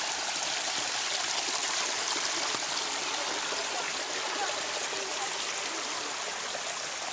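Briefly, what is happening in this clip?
Steady rush of running water from a spring-fed mountain stream flowing over rocks in a stone channel.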